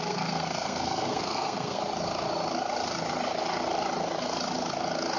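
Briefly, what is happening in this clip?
Turbine helicopter running on the ground with its rotor turning.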